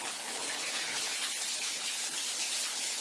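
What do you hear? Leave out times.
Water running steadily from the tap into a bathtub.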